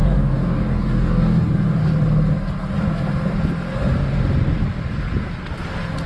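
Boat engine running with a steady low drone under the glass-bottom boat's hull. About two seconds in, the even drone gives way to a rougher, unsteady low rumble with water noise.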